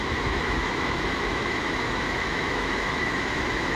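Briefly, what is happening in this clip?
Floodwater rushing in rapids across a flooded field, a steady roar of moving water.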